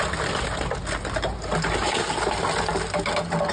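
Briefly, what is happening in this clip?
Metal ice pick chipping a block of ice: rapid sharp strikes with cracking.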